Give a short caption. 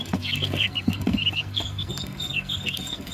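A brood of newly hatched Pekin ducklings peeping constantly in quick high chirps, with scattered clicks of their bills pecking at a plastic feed dish.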